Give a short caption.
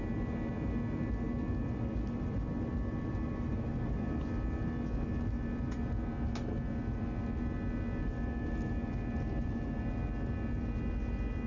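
Airbus A320's IAE V2527-A5 turbofan engines heard inside the cabin, spooling up to takeoff thrust.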